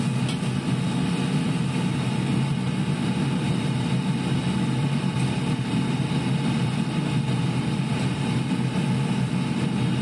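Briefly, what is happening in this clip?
Steady loud roar of a commercial gas wok range's burner and kitchen extractor fan, with the ladle scraping and knocking against the steel wok now and then as the sauce simmers.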